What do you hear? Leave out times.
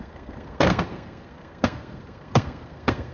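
Daytime fireworks.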